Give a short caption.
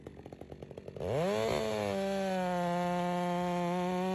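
Stihl chainsaw ticking over at idle.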